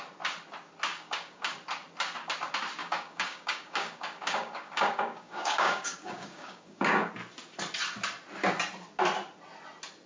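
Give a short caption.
Hard plastic clicking and knocking as 3D-printed PLA wing segments are handled and worked on a hard worktop.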